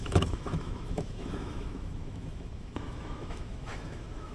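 Light clicks and taps of small plastic and metal parts being handled and fitted at an RC crawler's transfer case and drive shaft: a few in the first second or so, one about three seconds in and another near the end.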